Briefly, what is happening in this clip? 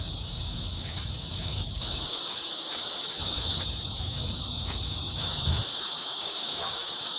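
Steady, high-pitched insect chorus, its level stepping up and down abruptly several times.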